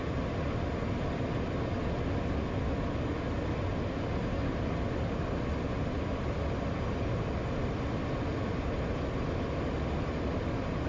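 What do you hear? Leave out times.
Steady rush of airflow and engine noise inside the cockpit of a HondaJet on final approach, even and unchanging.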